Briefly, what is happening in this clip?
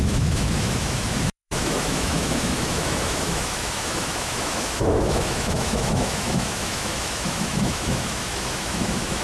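Heavy rain pouring steadily with thunder.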